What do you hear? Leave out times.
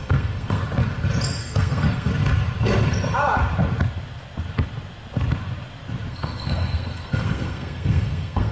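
A basketball being dribbled on a hardwood gym floor, repeated bounces echoing in a large gym, with occasional brief high sneaker squeaks on the court.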